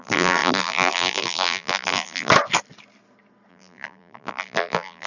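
Trading card pack packaging crackling and crinkling as it is handled and torn open, in dense rapid strokes. It stops for about a second partway through, gives a few single clicks, then starts again near the end.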